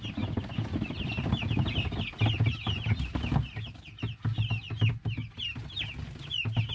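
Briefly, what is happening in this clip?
A large flock of young chicks peeping, many short, high, falling chirps overlapping without pause.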